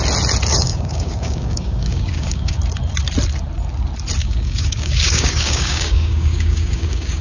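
Dry leaf litter rustling and crackling as it is disturbed by hand, in a few short bursts with light clicks near the end, over a low steady rumble.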